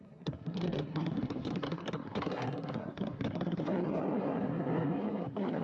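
Motorcycle engines running, a dense rough noise with rapid low pulses and clicks that grows louder about three and a half seconds in, from an old film trailer's soundtrack.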